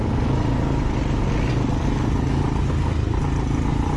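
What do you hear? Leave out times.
ATV engine running steadily as the quad drives along a dirt trail.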